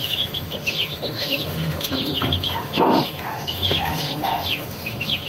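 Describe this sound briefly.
A crowd of day-old chicks peeping nonstop, many short high chirps overlapping.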